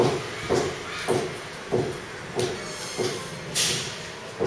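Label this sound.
plastic wrapping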